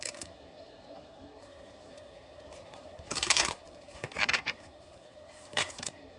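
Tarot cards handled on a table: a few short rustles and taps, the loudest a half-second rustle about three seconds in, over a faint steady hum.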